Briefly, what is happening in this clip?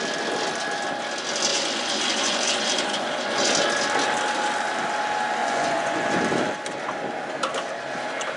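Empty stainless steel double ribbon mixer running, driven by its 15 HP SEW gearhead motor through a roller chain: a steady motor whine with mechanical running noise that swells and eases.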